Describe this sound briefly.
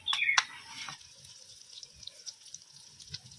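Egg pakoras frying in hot oil in a wok.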